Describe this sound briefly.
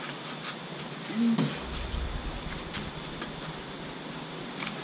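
Steady high insect drone, cricket-like, with two sharp knocks.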